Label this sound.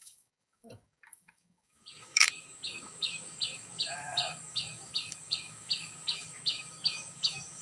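air rifle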